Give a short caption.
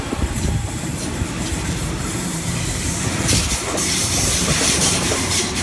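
Sydney Trains Waratah double-deck electric train pulling out, carriages rolling past close by: a steady rumble and hiss of steel wheels on rail, with scattered sharp clicks.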